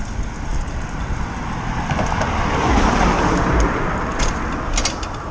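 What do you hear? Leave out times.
Wind buffeting the microphone of a camera on a moving Lime electric hire bike, over a rumble of tyres on paving and tarmac.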